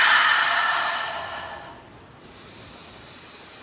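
A woman's long, deep breath out, lasting about two seconds; it starts suddenly and fades away.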